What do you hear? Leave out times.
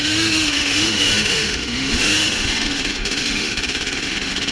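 Dirt bike engine revving up and down under load on a rough trail.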